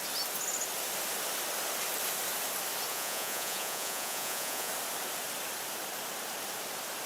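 Steady, even hiss of outdoor lakeside ambience, with a couple of faint high chirps about half a second in.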